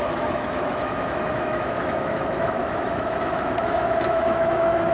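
Diesel train locomotive idling: a steady mechanical hum with a few held tones, a lower tone joining and growing slightly louder about four seconds in. Wind rumbles on the microphone underneath.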